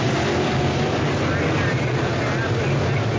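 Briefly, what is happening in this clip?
A pack of IMCA Modified dirt-track race cars running at speed around the oval, their V8 engines making a steady, continuous drone that doesn't let up.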